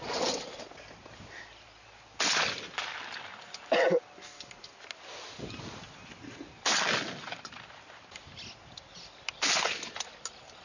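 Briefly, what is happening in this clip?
Shotgun shots at flying doves.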